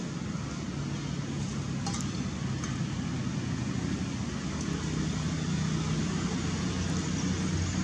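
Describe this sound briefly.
Steady low outdoor background rumble.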